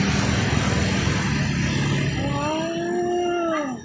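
A steady hiss and low hum, then near the end a long howl-like call about a second and a half long, its pitch rising and falling back, which breaks off as the hum drops away.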